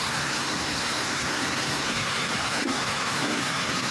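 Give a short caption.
Tri-ang Hornby 9F model steam locomotives with tender-drive motors running on the track: a steady whirring of motor and wheels on the rails that slowly grows louder as a train comes closer.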